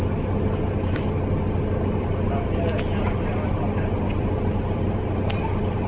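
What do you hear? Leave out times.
Cabin sound of a Mercedes-Benz Citaro single-deck bus on the move: a steady low diesel engine drone with road rumble.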